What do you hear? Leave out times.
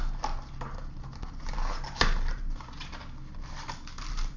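Plastic-wrapped trading card packs and a cardboard blaster box being opened by hand.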